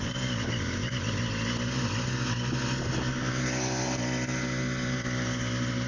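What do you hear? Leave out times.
Engine of a 1974 Allis-Chalmers 712H garden tractor running steadily under load while driving a 42-inch single-stage snow blower, with an even hum throughout.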